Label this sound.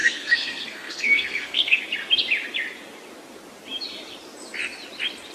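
birds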